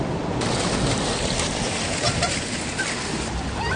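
Steady rush of falling water with a low rumble, a dense noise without pitch; its character changes abruptly about half a second in.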